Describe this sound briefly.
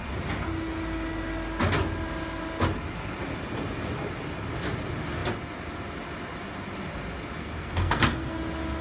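Automatic sheet-metal HVAC duct production line running, with sheet steel feeding through its rollers.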